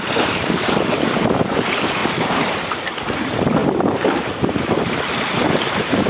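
Wind buffeting the microphone over the wash and splash of choppy sea around a small sailboat under way.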